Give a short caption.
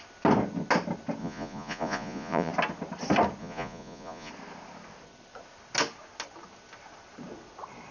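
Knocks and thumps on a fibreglass boat deck as a caught fish is landed and handled.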